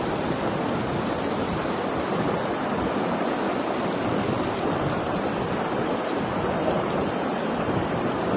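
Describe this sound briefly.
River water rushing steadily over a low rocky cascade, close by, with an even, unbroken churning sound.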